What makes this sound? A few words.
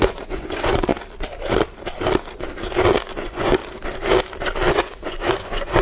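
ice chewing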